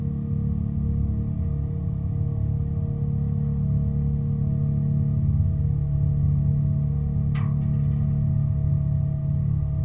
Barge, Yeatman, Missouri, USA - Motorboat Barge Contact Mic
A barge from a gravel dredging operation sits partially buried in a gravel bar. The cavernous interior is covered by sheet metal. A contact mic is attached to the sheet metal and records low sounds from a very slow motorboat in the Meramec River. The harmonics of the sound change as the boat approaches and passes the barge. Random objects also fall on the barge.